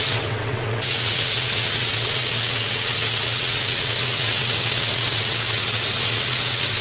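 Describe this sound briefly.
Compressed-air spray gun hissing steadily as it sprays primer.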